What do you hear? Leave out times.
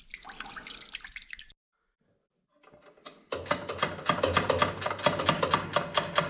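Rusty coolant pouring in a steady stream from the Farmall 140 engine's drain into a plastic bucket, splashing.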